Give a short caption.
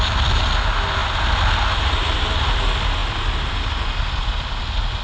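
Motorcycle riding at road speed: wind rushing over the microphone with heavy low rumble, the engine and tyre noise beneath.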